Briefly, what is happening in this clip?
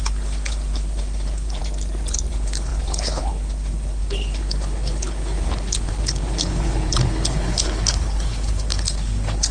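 Close-up mouth sounds of a person chewing rice and curry eaten by hand: soft wet chewing with many small scattered clicks and crunches, over a steady low hum.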